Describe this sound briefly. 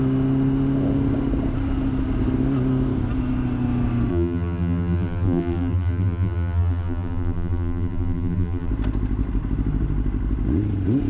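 2005 Yamaha YZF-R6's inline-four engine running under way at a steady cruise, its pitch rising and falling gently with the throttle, over wind rush.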